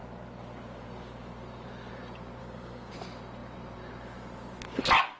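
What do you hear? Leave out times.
A dog barking in bouts at a teasing squirrel.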